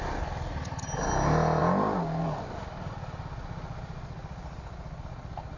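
Motorcycle engine at low speed: its pitch rises and falls briefly about two seconds in, then it settles into a steady idle.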